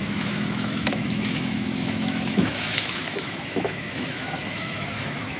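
A small engine hums steadily and stops about two and a half seconds in. Bamboo leaves rustle around three seconds in as they are grabbed, with a few sharp knocks on the wooden boat.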